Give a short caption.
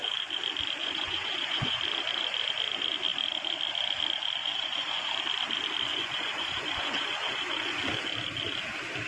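Water rushing steadily down a narrow channel into a bamboo fish trap.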